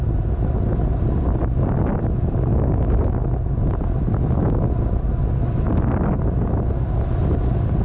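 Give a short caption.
Wind rushing over the microphone during a fast downhill bicycle ride on a road. It is a steady, loud, low rush with a few short knocks scattered through it.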